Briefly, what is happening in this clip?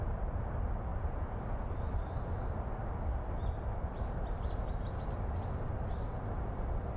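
Outdoor ambience: a steady low rumble with a continuous high insect trill over it, and scattered short bird chirps.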